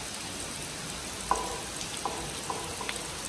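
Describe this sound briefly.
Steady rain falling on a pond and leaves.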